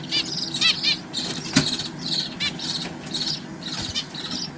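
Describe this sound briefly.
Budgerigar chicks at the nest peeping.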